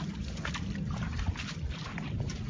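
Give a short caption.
Shallow muddy water sloshing and splashing irregularly as bare feet wade through it and hands scoop in a puddle, over a steady low rumble.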